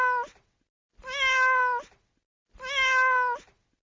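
Kitten meowing three times, about a second and a half apart; each meow is a high, steady call of just under a second, and all three sound alike.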